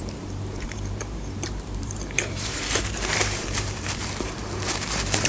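Close-miked chewing of a soft tortilla wrap with wet mouth clicks, joined about two and a half seconds in by the rustle of a paper napkin wiped across the mouth.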